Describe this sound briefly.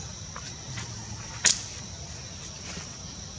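Forest ambience: a steady high-pitched insect drone.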